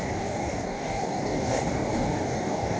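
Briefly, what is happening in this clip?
Steady rushing noise of sea surf on a rocky shore, mixed with wind, with no single wave standing out.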